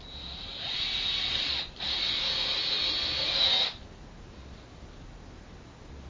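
Handheld power drill running in two bursts of about two seconds each, with a brief stop between them; the first burst builds up in speed before it holds steady.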